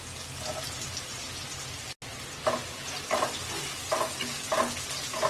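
Chopped onions sizzling in hot oil in a karahi. From about halfway through, a wooden spatula stirs and scrapes the pan in regular strokes. The sound cuts out for an instant twice.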